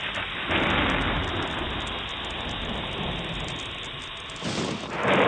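A dense rumbling noise effect on a film soundtrack, like thunder or a roaring fire, swelling louder about half a second in and again near the end.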